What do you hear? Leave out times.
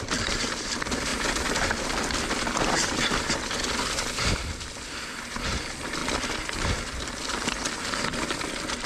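Mountain bike riding fast down a dirt flow trail: tyres rolling on dirt and wind rushing over the microphone, with scattered heavy thuds from the bike hitting bumps and landings.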